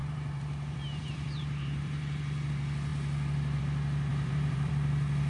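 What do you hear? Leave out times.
Heavy water tanker truck's engine running with a steady low drone, slowly growing louder as the truck approaches.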